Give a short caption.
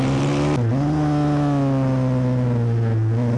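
Pit bike's small single-cylinder four-stroke engine under hard throttle, heard onboard while racing, with wind rush.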